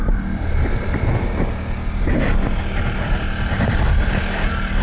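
A small gasoline engine on the boat running steadily at constant speed, a low even hum.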